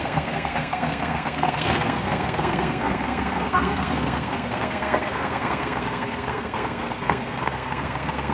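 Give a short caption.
Engines of a slow procession of classic cars and modern muscle cars driving past one after another, a continuous low engine sound with no break.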